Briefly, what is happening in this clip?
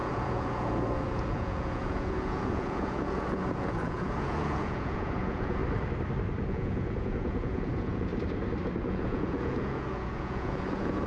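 Cat D5K bulldozer's four-cylinder Cat C4.4 diesel engine running steadily under load as the blade pushes dirt, its note shifting slightly a few times as the load changes.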